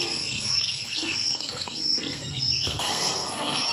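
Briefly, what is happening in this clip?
Insects droning in a steady, high-pitched, pulsing chorus, with footsteps along a rough stony road.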